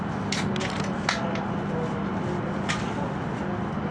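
Steady low hum inside the cabin of an E5 series Shinkansen standing at the platform, with a few short sharp clicks about half a second, a second and a half, and three seconds in.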